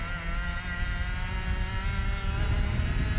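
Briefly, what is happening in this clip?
IAME two-stroke kart engine running at racing speed. Its pitch climbs steadily along each straight and drops back several times as the kart brakes for the corners.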